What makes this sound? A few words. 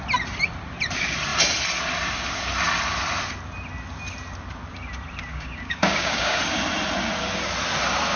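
garden hose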